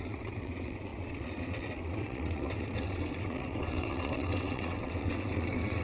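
Car driving on a wet road, heard from inside the cabin: a steady low engine and road hum with tyre noise, and a higher hiss that grows louder near the end.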